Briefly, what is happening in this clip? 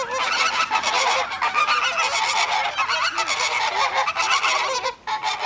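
A flock of flamingos honking over one another in a dense, continuous chatter.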